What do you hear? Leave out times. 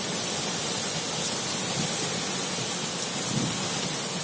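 Heavy monsoon rain falling steadily on garden trees and foliage.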